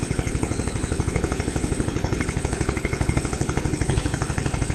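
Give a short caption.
A distant engine running with a steady low drone that slowly grows louder.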